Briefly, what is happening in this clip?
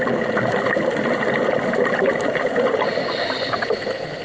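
Underwater sound of a scuba diver breathing through a regulator.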